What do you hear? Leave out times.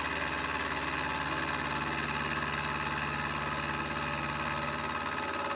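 Milling machine running an end mill that faces a T-nut to length, a steady machine hum with cutting noise.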